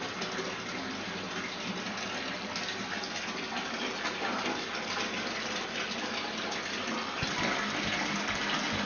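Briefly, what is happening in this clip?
Bathtub filling from the faucet: water pouring steadily into the tub.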